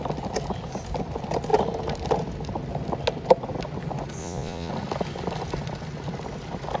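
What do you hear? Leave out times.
Bicycle rattling and ticking as it is ridden over a paved path, with a couple of sharper knocks.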